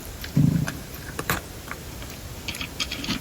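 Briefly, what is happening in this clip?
A cat eating from a tray: faint, irregular crunching clicks as it chews.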